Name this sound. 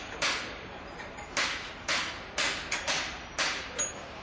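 hammer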